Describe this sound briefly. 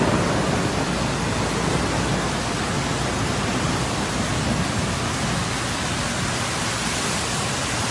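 Heavy rain falling steadily, with three low rumbles of thunder.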